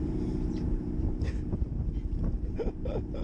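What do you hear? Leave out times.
Fishing boat's engine running steadily: a low rumble with an even hum.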